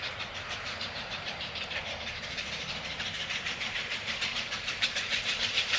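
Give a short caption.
Steam locomotive working toward the listener, its exhaust chuffing in a quick, even beat that grows steadily louder as it nears.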